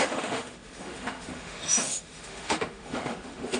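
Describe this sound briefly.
Komatsu D31PX crawler bulldozer's diesel engine running, its pitch rising and falling as it drives.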